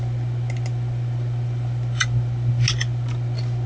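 A few sharp computer mouse clicks, the clearest about two and three seconds in, over a steady low electrical hum.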